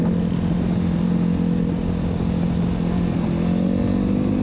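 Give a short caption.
Quad (ATV) engine heard on board, riding at low speed.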